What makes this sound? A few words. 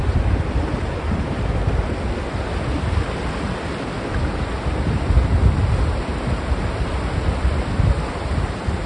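stream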